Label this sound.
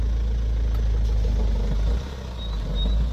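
engine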